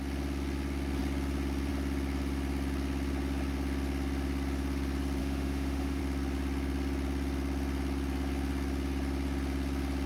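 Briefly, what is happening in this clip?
Engine-driven deck wash pump running steadily, with the hiss of a high-pressure water jet blasting seed shell across the deck and overboard.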